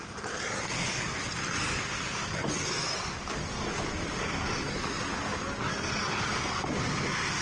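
Ice hockey play close by: skate blades scraping and carving on the ice, with a few sharp clacks of sticks and puck. The scraping grows louder near the end as players crowd the crease.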